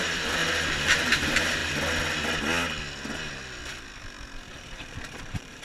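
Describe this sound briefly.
KTM EXC enduro motorcycle engine ticking over and being revved.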